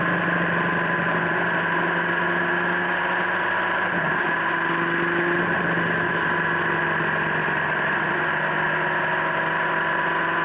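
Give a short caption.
BMW R1200GS LC's 1170 cc boxer-twin engine running at a steady cruise while the bike is ridden during its running-in, heard close up from a camera mounted on the engine guard. The pitch drifts gently up and down with no sharp revving.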